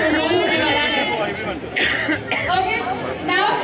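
Speech: a host talking into a handheld microphone, with chatter from the crowd around, and a brief sharp sound about halfway through.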